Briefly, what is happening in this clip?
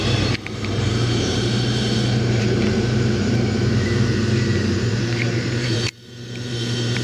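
Steady electric motor hum from a turtle tank's water pump or filter, with a wash of water noise. It drops and changes abruptly several times.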